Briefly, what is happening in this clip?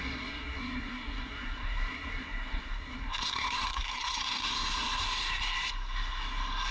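Dirt bike engine running at riding speed, its note rising and falling repeatedly as the throttle opens and eases, over a constant deep wind rumble on the microphone.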